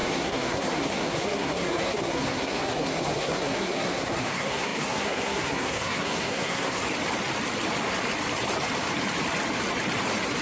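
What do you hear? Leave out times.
Rocky forest stream rushing and splashing over boulders in small cascades, a steady rush of water.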